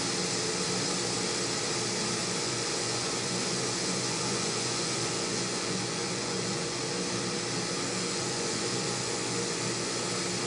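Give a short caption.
Steady fan-like hum and hiss of running equipment, with a few faint steady low tones; it does not change as the metal heats.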